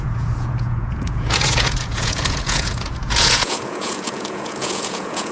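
A clear plastic bag of small parts being handled, crinkling and rustling, with the crinkling loudest from about one to three seconds in. Under it a low steady hum stops suddenly about three seconds in.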